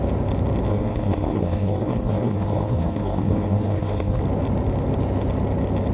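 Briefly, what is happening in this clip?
Semi truck's diesel engine and road noise heard from inside the cab at highway speed, a steady drone.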